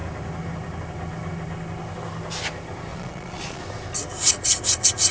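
Vintage Crosley Shelvador refrigerator's compressor running with a steady low hum. A quick series of about six short scratchy rubs, the loudest sound, comes a little past the middle, after one lone scrape.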